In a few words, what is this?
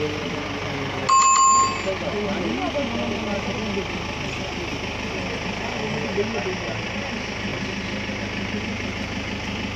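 bell ding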